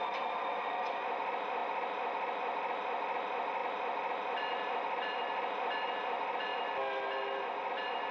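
Diesel engine sound from the speaker of an MTH RailKing O gauge SD45 model locomotive: a steady prime-mover rumble held at one throttle notch. A repeated high tone sounds about twice a second for a few seconds past the middle.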